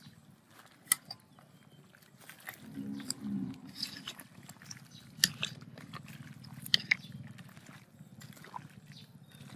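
Metal ladle stirring vegetables in a stainless steel soup pot, with a few sharp clinks of the ladle against the pot. A soft low rumble runs under it, a little louder from about two and a half seconds in.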